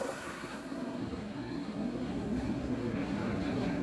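MBTA Red Line subway train running along the platform: a loud rumble that builds toward the end, with a faint steady high whine.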